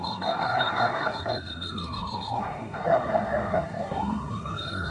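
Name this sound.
siren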